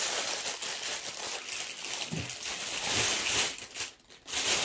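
Crinkling and rustling of packaging as a microphone boom arm is worked loose from its foam packing, pausing briefly about four seconds in.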